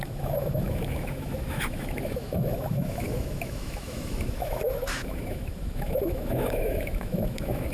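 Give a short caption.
Sea water sloshing and splashing around a camera held just under the surface, in irregular swishes with a few sharp clicks.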